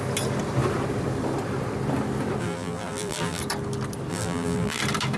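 Boat's outboard motor running steadily with a low, even hum. A few sharp clicks cut across it, one about three seconds in and a cluster about four and a half seconds in.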